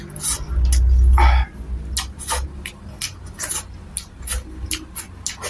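Close-up wet chewing and lip-smacking of a person eating rice by hand, many short smacks and clicks throughout. A louder low rumble comes about half a second in and lasts under a second.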